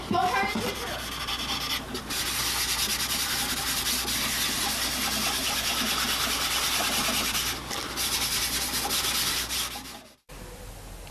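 A gloved hand rubbing a cloth pad over an acoustic guitar's wooden back to wipe on a coat of finish: a steady rubbing hiss with two brief pauses, cut off suddenly near the end.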